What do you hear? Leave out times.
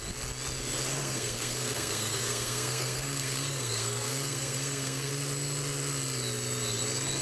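TBS Discovery Pro quadcopter's electric motors and propellers in flight, heard from the camera on board: a steady buzzing hum whose pitch rises and falls as the throttle changes, with a faint high whine above it.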